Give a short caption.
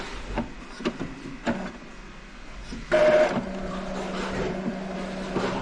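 Epson L5190 inkjet printer running its power-on initialisation: a series of mechanical clicks from its paper and print-head mechanism.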